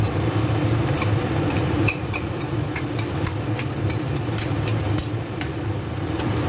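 A metal spoon clinks and scrapes against a stainless steel pot as thick coconut cream is scooped in and stirred, many short sharp clicks. Underneath is a steady low electric hum from the cooktop.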